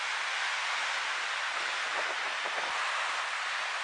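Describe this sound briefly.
Lake Superior waves breaking and washing onto the shore, a steady hiss of surf.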